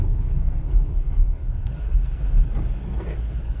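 Car driving on a wet road, heard from inside the cabin: a steady low rumble of engine and tyres.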